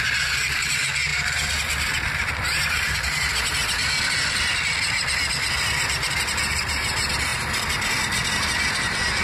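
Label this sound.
RC truck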